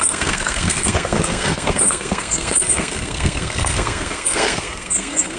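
Mountain bike clattering down a rocky dirt trail: tyres crunching over loose stones, with a steady rumble and irregular knocks and rattles from the bike as it bounces over the rocks.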